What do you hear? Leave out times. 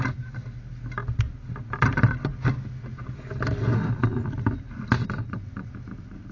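A fishing boat's engine running steadily.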